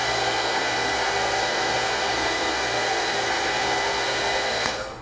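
Heat gun blowing steadily to dry wet watercolor paint: a rush of air with a thin, high fan whine. It clicks off near the end and the sound dies away.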